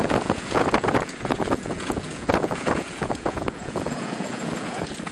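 Dog sled running over packed snow: a dense, irregular clatter and scraping from the runners and the sled frame, with wind rumbling on the microphone until about three and a half seconds in.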